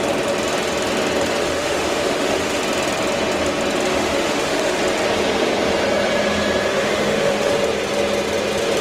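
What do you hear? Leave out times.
Sheldon 15" geared-head engine lathe running with its spindle and chuck turning: a steady mechanical hum and gear whine from the headstock.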